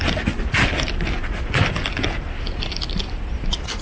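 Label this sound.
footsteps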